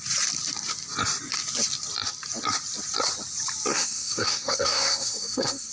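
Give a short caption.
Native pigs, a sow with her piglets, grunting over and over in short, irregular sounds while they forage in leaf litter, with a steady high hiss underneath.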